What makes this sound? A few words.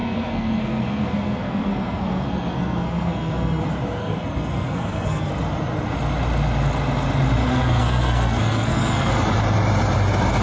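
fire truck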